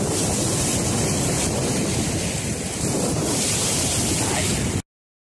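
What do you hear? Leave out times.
Sea waves surging and breaking against rock boulders, with wind blowing on the microphone.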